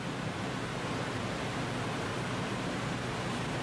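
Steady background hiss of room and recording noise, even throughout, with no distinct sound events.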